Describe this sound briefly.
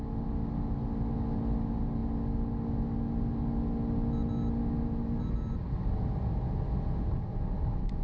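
Renault Mégane RS's 1.8-litre turbocharged four-cylinder engine at full throttle near its top speed, heard from inside the cabin over heavy wind and road noise.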